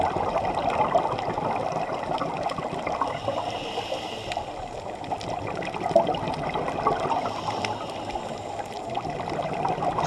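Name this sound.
scuba bubbles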